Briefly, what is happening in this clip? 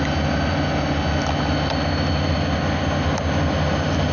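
Two EMD GP40 diesel-electric locomotives, each with a turbocharged V16 engine, running coupled together at low speed, a steady low engine drone with a steady high whine over it. Scattered sharp clicks break through it now and then.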